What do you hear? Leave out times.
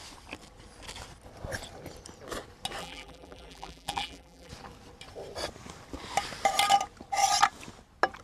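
A metal fork scraping and clinking against stainless steel camping pots as the last of a meal is eaten out of them.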